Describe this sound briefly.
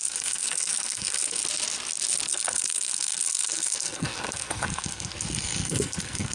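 Several glass marbles rolling and clattering down the carved grooves of a stone marble run: a continuous gritty rattle of many small clicks.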